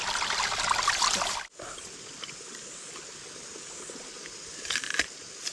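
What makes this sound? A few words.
pouring water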